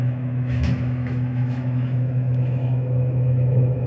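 Thyssenkrupp traction elevator car travelling upward, giving a steady low hum and rumble, with a light knock a little under a second in.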